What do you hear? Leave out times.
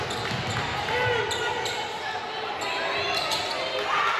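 Basketball game in a gym: the ball bouncing on the court amid indistinct crowd chatter and shouts, echoing in the large hall.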